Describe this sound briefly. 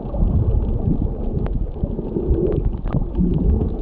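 Muffled underwater rumble and sloshing picked up by a camera in a waterproof housing while it is submerged, with irregular low swells and dull thumps of water moving against the housing.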